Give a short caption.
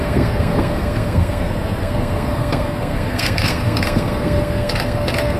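Steady low rumble with a faint constant hum, and scattered light creaks and clicks from a ship's structure working in heavy seas.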